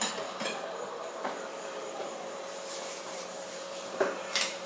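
Light clinks of stainless steel bowls being handled and set down, a few in the first second and a half and two more about four seconds in, over a steady low hum.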